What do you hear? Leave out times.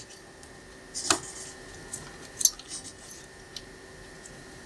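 Sharp plastic clicks and handling sounds of a DDR3 RAM stick being seated in a motherboard DIMM slot, with the slot's retaining latches snapping in. A scattering of irregular clicks.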